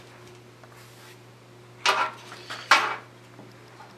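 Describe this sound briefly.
A steel computer case and its side panel being handled.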